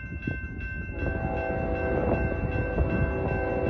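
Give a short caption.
Train horn sounding four blasts, long, long, short, long, the pattern used for a grade crossing. The last blast drops in pitch as the locomotive passes, and the train's cars follow, rumbling with a rhythmic clickety-clack of wheels over rail joints.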